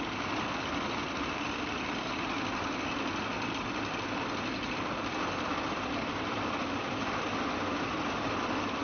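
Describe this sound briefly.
Roller coaster lift hill chain and its drive running steadily as a train is hauled up: an even, continuous mechanical hum and rattle.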